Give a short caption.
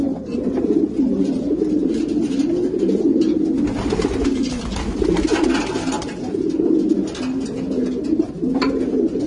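A flock of racing pigeons cooing, many overlapping low, warbling coos going on continuously.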